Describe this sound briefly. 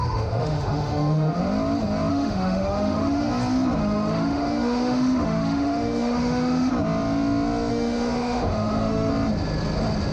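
Opel Kadett rally car's engine heard from inside the cabin, accelerating hard through the gears: its pitch climbs and drops back at each of several upshifts.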